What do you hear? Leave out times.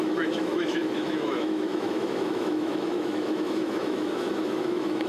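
Propane gas forge running on two burners: a steady rush of burning gas with a constant low drone underneath, heating a Damascus blade for hardening.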